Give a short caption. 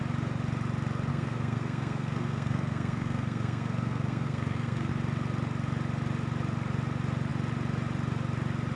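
Small petrol engine driving a gold-dredging suction pump, running steadily at a constant speed.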